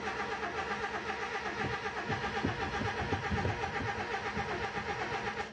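Mazda B1800 pickup's starter cranking its carburetted engine with a steady, even churning rhythm, then cutting off abruptly near the end. The engine turns over without catching: it won't start after sitting parked for a year.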